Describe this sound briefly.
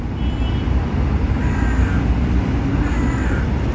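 Mercedes-Benz Citaro diesel city buses running.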